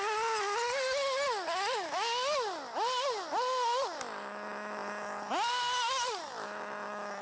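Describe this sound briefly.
Two-stroke petrol chainsaw revving hard and dropping back to idle about a dozen times as its freshly sharpened chain cuts through wooden pallet planks.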